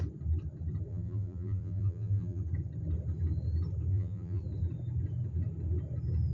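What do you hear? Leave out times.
Steady low rumble throughout.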